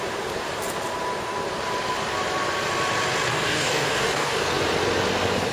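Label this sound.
vehicle engine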